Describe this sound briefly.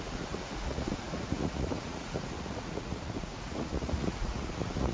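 Heavy sea surf breaking and washing over rocks, with wind buffeting the microphone.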